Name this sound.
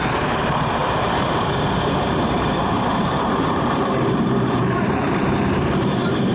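helicopter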